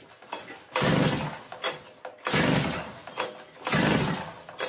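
Recoil starter on a 2-stroke mini tiller pulled four times, about one and a half seconds apart, each pull a short whir of the rope and the engine cranking over without firing: the engine fails to start, which the owner puts down to the carburettor, its prime bulb not getting tight.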